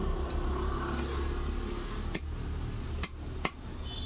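A long butcher's knife chopping through raw chicken onto a wooden stump block: four sharp chops at uneven intervals, the last two close together, over a steady low hum.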